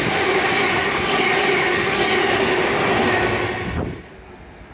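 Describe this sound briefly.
Great Western Railway Hitachi Intercity Express Train passing at speed, with a loud rush of wheel and running noise and steady whining tones.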